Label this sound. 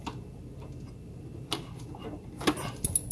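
hand tool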